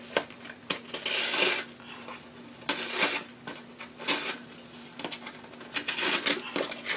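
Paper pages rustling and thread rasping as a needle and thread are pushed and pulled through punched holes in a hand-stitched mini book, in several brief scratchy strokes.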